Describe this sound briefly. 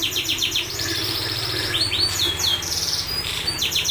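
Domestic canary singing in long phrases of rapid, tightly spaced rolling trills and quick downward-sweeping notes, over a low steady hum.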